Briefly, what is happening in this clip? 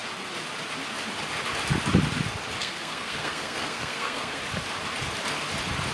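Thunderstorm: steady rain hiss.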